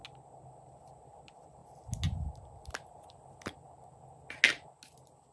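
Plastic caps being pulled off small lip balm tubes and the tubes handled: a few sharp clicks and light knocks, the loudest a pop about four seconds in, over a faint steady hum.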